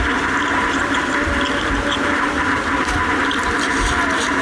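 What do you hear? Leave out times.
Close-up chewing of a mouthful of spicy noodles with the mouth closed: small wet clicks and squishes, scattered and irregular, over a faint steady hum.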